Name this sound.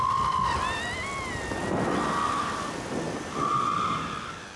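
whistle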